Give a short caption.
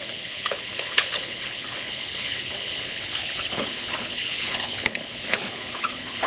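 Tools and metal parts clinking and tapping in a truck's engine bay: scattered sharp clicks and knocks over a steady hiss.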